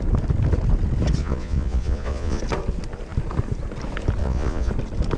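Heavy wind buffeting the microphone, with many short clicks and rattles throughout.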